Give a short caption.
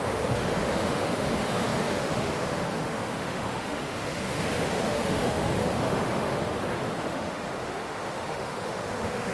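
Ocean surf: small waves breaking and washing up the sand in a steady rush that swells and falls back with each wave.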